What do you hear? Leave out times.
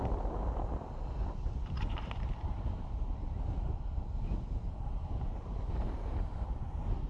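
Heavy wind buffeting an action camera's microphone, with the rumble of longboard wheels rolling fast down an asphalt road and a few sharp knocks.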